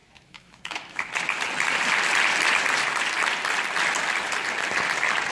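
Audience applauding, starting about a second in and quickly swelling into steady clapping.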